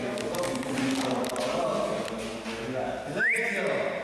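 Voices talking in a large indoor hall, with a few sharp clicks in the first half and a short, rising high-pitched sound about three and a half seconds in.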